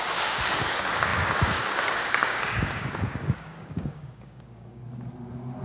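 A small group clapping, a dense patter that lasts about three and a half seconds and then dies away.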